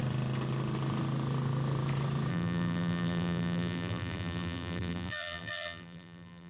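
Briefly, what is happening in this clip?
City road traffic heard from a moving vehicle: a steady engine drone.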